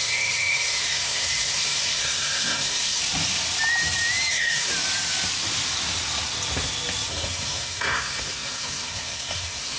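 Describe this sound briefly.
Sliced bamboo shoots and bitter herb sizzling as they stir-fry in a pan, with a spatula clacking against the pan now and then.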